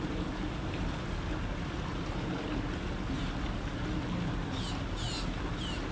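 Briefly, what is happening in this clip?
Steady trickle and rush of running water.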